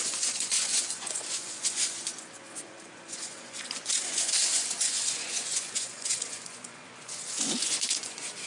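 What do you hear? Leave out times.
Dry fallen leaves rustling and crunching in repeated bursts as a German Shepherd dog runs and pounces through them, with quieter gaps between.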